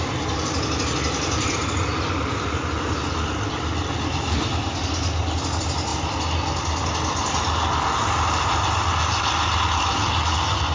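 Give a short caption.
A diesel engine running steadily with a low hum.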